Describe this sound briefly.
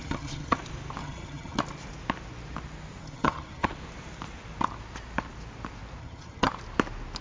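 Tennis ball being hit against a practice wall.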